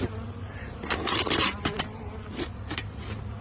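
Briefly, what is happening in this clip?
Honeybees buzzing in a steady hum around the hives during a cleansing flight. Over it come scattered clicks and scrapes of a scoop working wood ash in a bucket.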